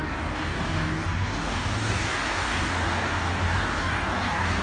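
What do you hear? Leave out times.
City street traffic: cars passing.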